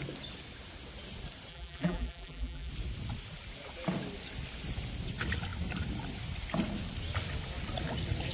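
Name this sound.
kayak paddle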